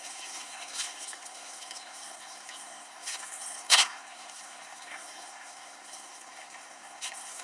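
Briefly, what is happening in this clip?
Kitchen faucet running into a sink while dishes are washed by hand.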